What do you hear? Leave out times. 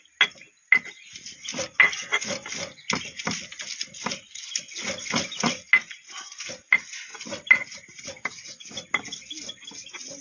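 Round stone pestle knocking and scraping on a flat stone mortar while mashing canned fish by hand.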